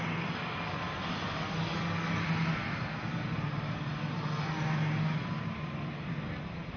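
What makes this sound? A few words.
kart engine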